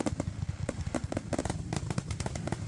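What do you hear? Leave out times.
Fireworks barrage: aerial shells bursting and crackling in rapid, near-continuous succession.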